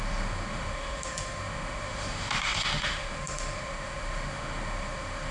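Computer keyboard and mouse clicks: a few single clicks and a quick run of keystrokes about two seconds in, over a faint steady electrical hum.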